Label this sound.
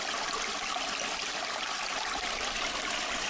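running water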